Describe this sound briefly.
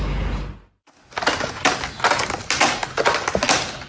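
Steady room noise with a low hum cuts off at a hard edit.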